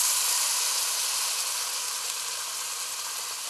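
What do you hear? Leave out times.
Water poured from a pitcher into a hot pot of browned chicken and onions, hissing and sizzling as it hits the hot pan.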